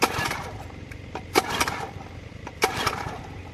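Recoil starter of a Honda water pump's small engine pulled three times, about a second and a quarter apart, each pull a sharp snap followed by a brief cranking rattle; the engine does not catch.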